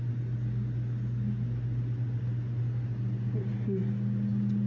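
A steady low hum, with a brief faint voice in the middle and one sharp click near the end.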